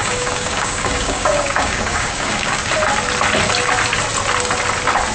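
Hot frying oil sizzling steadily, with scattered small crackles and pops, from chicken pieces deep-fried a second time on high heat for extra crispness.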